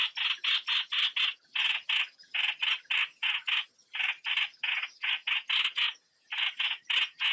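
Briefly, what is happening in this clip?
Recorded distress call of the chao chảo bulbul, played as a trapping lure.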